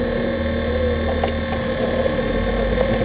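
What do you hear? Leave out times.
Radio-controlled model CAT 5110B hydraulic excavator at work: its hydraulic pump and electric motors give a steady whining hum, with a model dump truck's drive whirring alongside.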